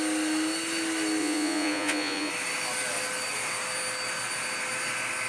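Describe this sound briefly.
Dirt Devil Power Max vacuum cleaner running with its hose attachment.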